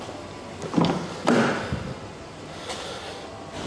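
Rear door of a 2006 Mercedes-Benz E280 being opened: two sharp clicks of the handle and latch about half a second apart, a little over half a second in, then a lighter knock.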